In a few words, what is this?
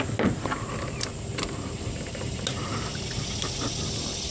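hose clamp pliers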